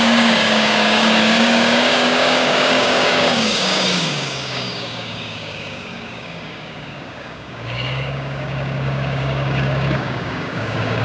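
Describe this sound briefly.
A Pro Stock pulling tractor's diesel engine running flat out under load.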